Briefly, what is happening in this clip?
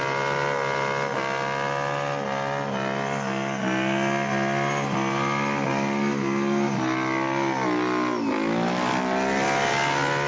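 ATV engine held at high revs in a burnout, the pitch rising and falling over and over as the throttle is worked while the rear tires spin on asphalt.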